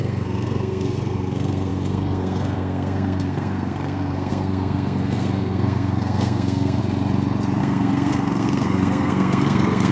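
Lawn mower engine running steadily under load while cutting grass, getting louder over the last few seconds as it comes closer.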